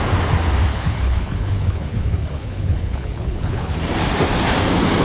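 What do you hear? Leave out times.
Sea surf: small waves breaking and washing up the sand, with wind rumbling on the microphone.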